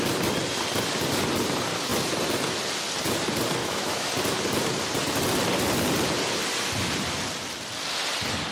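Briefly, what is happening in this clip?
Fireworks going off in a dense, unbroken barrage of rapid bangs and crackles that blur into a rumble.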